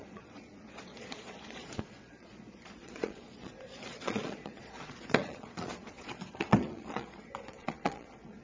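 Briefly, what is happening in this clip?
Cardboard box being handled: the flaps rustle and crinkle, with irregular knocks and taps throughout.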